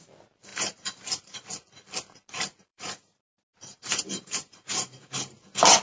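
Small fish being cut and scraped on an upright floor-mounted boti blade: a run of short, sharp strokes, about two a second, with one much louder knock about five and a half seconds in.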